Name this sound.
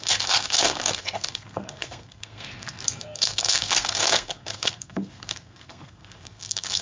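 card pack wrapper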